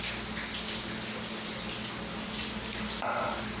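Soft scraping and a few faint clinks of a spatula and spoon working thick, creamy filling into a plastic-lined metal cake pan, over a steady low hum. A brief louder sound comes about three seconds in.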